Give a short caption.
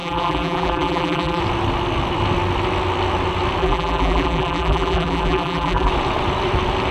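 Mountain bike rolling steadily on asphalt.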